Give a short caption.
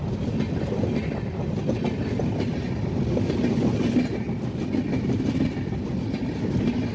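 Passenger coaches of the Dehradun–Subedarganj Express rolling past at close range: a loud, steady rumble of steel wheels on the rails, swelling gently as each coach goes by.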